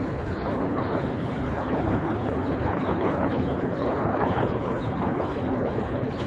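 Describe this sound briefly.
Steady outdoor city background: a low rumble like distant traffic under a faint steady hum.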